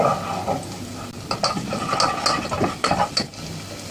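A spatula stirring and scraping in a cooking pot, with a run of sharp, irregular scrapes and taps against the pot in the middle, over a faint steady hiss.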